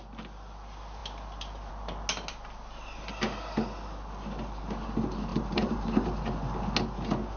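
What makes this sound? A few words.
ratchet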